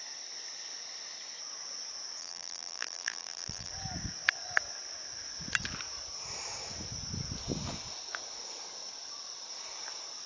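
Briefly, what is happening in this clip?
Insects shrilling steadily at one high pitch, with a few soft thumps and clicks scattered through.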